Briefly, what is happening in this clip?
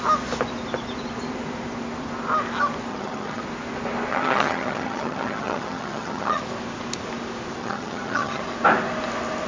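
Geese honking, many short calls scattered throughout, over a steady low hum.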